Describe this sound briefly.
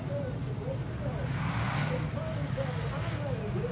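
Dirt modified race cars' V8 engines running at speed around the track, their pitch rising and falling as cars pass, under a steady low drone from the field.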